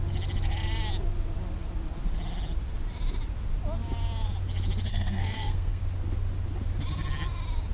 North Hamarsland, Tingwall, Shetland Islands, UK - Organic shetland sheep passing with their shepherd
This is the sound of Pete Glanville's Shetland sheep passing in a flock, on their way down to the large pen nearer to the house, where their health is checked, and where they get their supplementary feed. This flock is certified organic, and is one of the flocks whose fleeces are processed into Shetland Organics yarn. They are small sheep, with fleeces in many different colours, and of outstanding quality. Pete Glanville - their shepherd - was amazingly helpful to me during my visit to Shetland, and it was his suggestion that he bring the sheep in towards their pen, and that I place my microphones somewhere where I could document this moment. This recording was made by placing my EDIROL R-09 about halfway along the path the sheep take to their pen.
3 August 2013